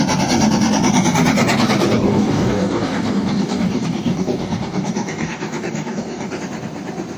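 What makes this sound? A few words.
steam train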